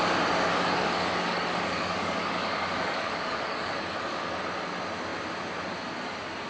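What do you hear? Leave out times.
DB class 218 diesel-hydraulic locomotive's V12 diesel engine running loudly as it hauls an Intercity train past.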